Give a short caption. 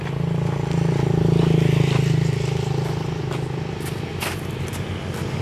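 Motor vehicles passing on the road.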